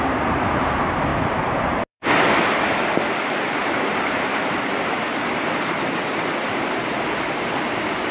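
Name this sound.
noise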